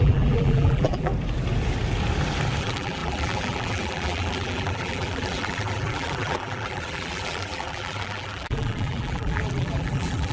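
Raw chicken pieces frying in hot oil with browned onions in an aluminium pot: a steady, loud sizzle over a low rumble.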